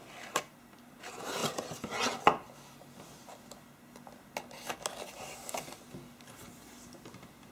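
Cardboard phone box being opened by hand: the lid rustles and scrapes, ending in a sharp knock about two seconds in. Then scattered light clicks and taps as the phone is lifted from its cardboard tray and handled.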